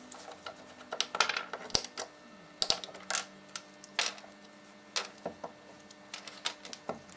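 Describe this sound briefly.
Rusty antique pepperbox pistol parts and a screwdriver being handled on a wooden bench: scattered metallic clinks, taps and light knocks, in irregular clusters. A faint steady hum runs underneath.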